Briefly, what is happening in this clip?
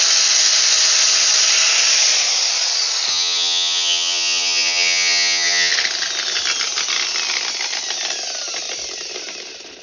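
Scattered knocks and clicks of rusty steel parts being handled on a wooden bench.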